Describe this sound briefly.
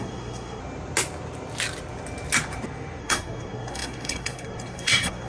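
A wire whisk beating eggs in a stainless steel bowl.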